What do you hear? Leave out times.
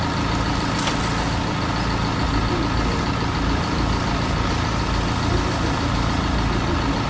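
Steady rumble of vehicle engines idling, with no clear change.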